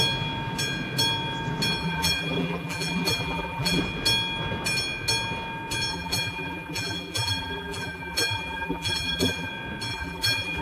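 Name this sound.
crossing bell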